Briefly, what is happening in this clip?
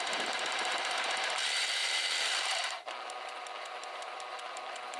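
Electric jigsaw running with its blade stroking in free air, not cutting. Its speed and loudness change.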